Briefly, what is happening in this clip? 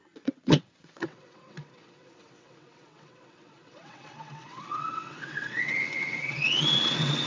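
After a few clicks, a food processor motor spins up with a rising whine and runs at a steady high pitch as it purees leafy greens, seeds, oil and lime into pesto.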